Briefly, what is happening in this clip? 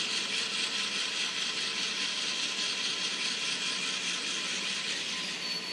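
N-scale model train rolling along the track: a dense, rapid clicking rattle of small wheels on rails and track joints.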